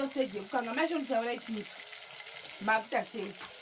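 Food frying with a steady faint sizzle, under a voice talking in two short phrases that is louder than the frying.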